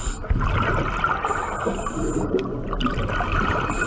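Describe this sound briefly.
Scuba diver breathing through a regulator underwater: hissing inhalations and bubbling, gurgling exhalations.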